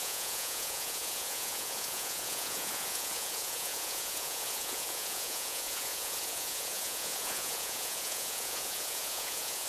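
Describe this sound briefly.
A thin waterfall dropping through a narrow rock cleft into a pool: a steady, even hiss of falling and splashing water.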